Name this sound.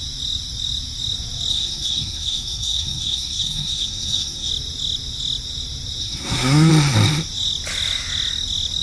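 cattle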